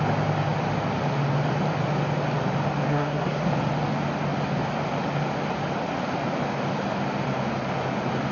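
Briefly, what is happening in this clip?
Steady rush of flowing water under a low hum of motor traffic.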